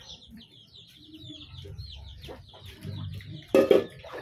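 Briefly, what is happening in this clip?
Chickens: chicks peeping in a continuous high chatter.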